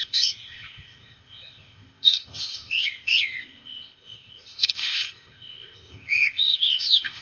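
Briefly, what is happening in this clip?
Male Oriental magpie-robin (kacer) singing loudly in repeated bursts of varied whistled notes and fast rattling trills.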